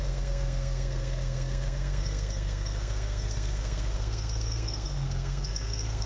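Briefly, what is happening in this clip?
Engine of a lifted Jeep Wrangler YJ running at low revs as it crawls over a rutted dirt trail, its low rumble rising and falling with the throttle. A faint high-pitched whine comes and goes over it.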